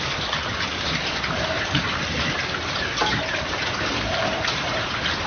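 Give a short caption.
A herd of pigs feeding on chopped greens: a steady, dense crackle of many mouths chewing, smacking and rooting through the wet fodder.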